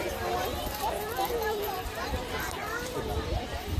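Indistinct voices of adults and children talking among a crowd, with a low rumble on the microphone and a single sharp click a little under three seconds in.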